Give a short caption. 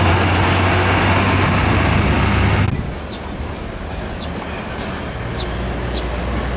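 Diesel engine of a Hino 500 truck passing close by and pulling away: a loud, deep, steady engine note over tyre and road noise.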